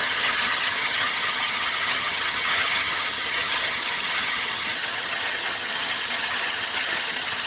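Firepower FP90 MIG welder's arc crackling steadily during a test weld, stopping abruptly just before the end. The arc is sustained and even: the welder, fitted with a new rectifier (diode bridge) after it burnt out, is welding properly again.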